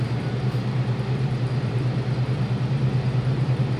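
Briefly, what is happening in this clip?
Steady low machine hum.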